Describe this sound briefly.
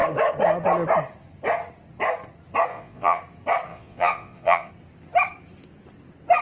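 A dog barking.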